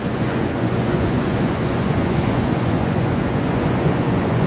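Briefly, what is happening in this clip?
Ocean surf breaking around rocks and washing up over boulders and sand.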